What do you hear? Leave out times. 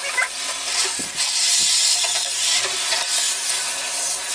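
Hot water running from a tap into a sink, a steady hiss and patter over the soaked plastic casing of a cassette recorder.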